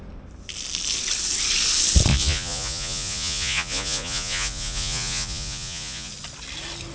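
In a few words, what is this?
tap water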